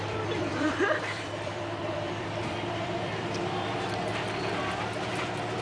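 School bus engine running with a steady low drone, heard from inside the passenger cabin while the bus drives. A voice sounds briefly about half a second in.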